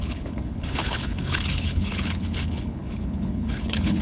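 Crunching and chewing of a crispy fried onion ring, a run of small crackles that starts about half a second in, over a steady low hum.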